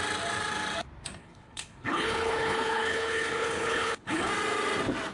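Ceiling-mounted electric winch motor whining as it winds its wire rope to hoist a transmission, running in three stretches. The first run stops about a second in, a lower-pitched run of about two seconds follows while the transmission hangs on the cable, and a short run starts with a rising whine near the end.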